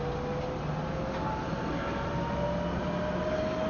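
Tatra KT4D tram running on its rails: a steady rumble with a motor whine that climbs slowly in pitch as the tram picks up speed.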